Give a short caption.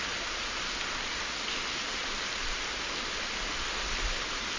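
Awosting Falls waterfall pouring steadily: an even, unbroken rush of falling water.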